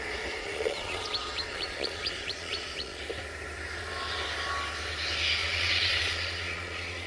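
A passenger train rolling away over the station tracks, heard faintly as a low steady drone with a swell of hiss around five and a half seconds in. A small bird sings a quick run of about eight chirps starting about half a second in.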